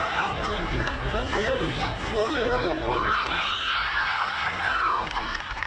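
Many children's high voices shouting and calling out at once during a youth football game, overlapping into a continuous din.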